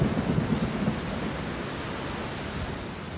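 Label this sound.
thunderstorm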